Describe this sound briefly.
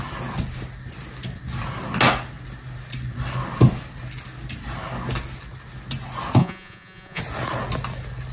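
Vegetable peeler scraping strips of skin off courgettes in short, irregular strokes.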